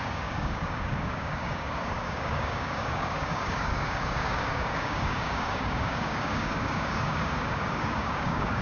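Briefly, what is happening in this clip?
An Airbus A320's twin jet engines running steadily at taxi power, a continuous engine noise.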